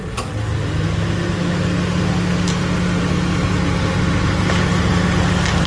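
Toyota Rush SUV's engine idling, a steady low hum.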